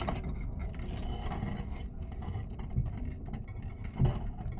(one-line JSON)
{"title": "Culliford Tree Barrows, Dorset, UK - wire fence", "date": "2015-10-01 11:45:00", "description": "Part of the Sounds of the Neolithic SDRLP project funded by The Heritage Lottery Fund and WDDC.", "latitude": "50.67", "longitude": "-2.43", "altitude": "146", "timezone": "Europe/London"}